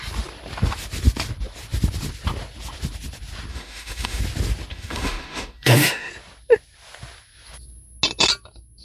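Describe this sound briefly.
Rustling and scraping of a snow-covered winter hood and jacket as snow is brushed and shaken off, with many small clicks.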